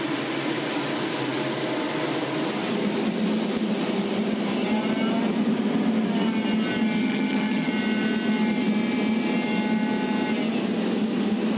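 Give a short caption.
T-45 Goshawk's Adour turbofan running steadily in flight, heard from inside the cockpit: a continuous drone with a thin high whine over it.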